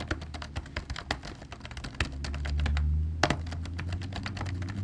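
Fast typing on a computer keyboard: a dense run of clicking keystrokes. A low hum swells underneath from about halfway through.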